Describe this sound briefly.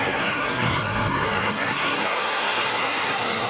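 A Boeing 737-800's CFM56-7B turbofan engines on landing approach, flying low directly overhead: a loud, steady jet roar with a thin whine.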